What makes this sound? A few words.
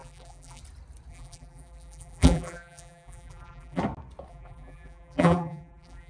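water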